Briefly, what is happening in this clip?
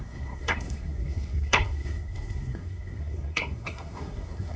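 Scattered light metallic clicks and clinks, seven or so, from steel-backed brake pads and the caliper being handled at a car's front disc brake. A steady low rumble runs underneath.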